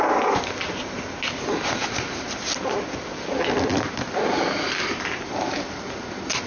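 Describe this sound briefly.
Three-and-a-half-week-old miniature schnauzer puppies giving several short whines and small growls as they tussle.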